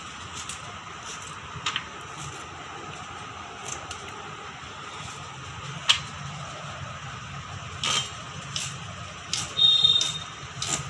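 A carrot being cut into sticks with a small knife held in the hand: scattered, irregular small clicks and snaps, with a few louder ones in the second half. There is a brief high tone about nine and a half seconds in.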